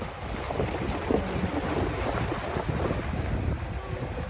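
Wind buffeting the microphone over a steady rushing noise, with a single sharp knock about a second in.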